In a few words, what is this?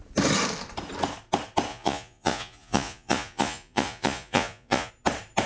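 hammer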